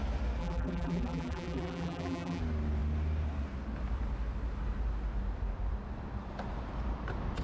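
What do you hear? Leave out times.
Street traffic passing a moving bicycle, with a steady low rumble of wind on the microphone. A car engine wavers in pitch early on as traffic pulls away, and the road and wind hiss builds as the bike gathers speed.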